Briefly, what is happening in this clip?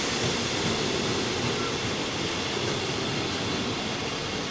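Coal freight train's hopper wagons rolling steadily past, a continuous rumble of steel wheels on rail.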